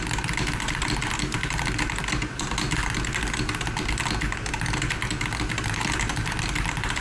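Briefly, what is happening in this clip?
Very fast, continuous typing on a Wooting Two "Lekker" Edition keyboard with linear Hall-effect (magnetic) analog switches.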